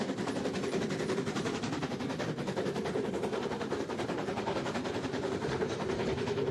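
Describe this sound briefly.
Harz metre-gauge 2-10-2 tank steam locomotive 99 7240-7 working hard up a steep gradient, its exhaust chuffing continuously as it approaches.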